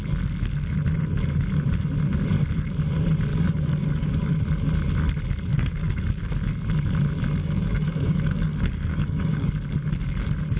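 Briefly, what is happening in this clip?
Steady rush of wind buffeting an onboard camera's microphone, with tyre and road noise, on a bicycle racing at speed.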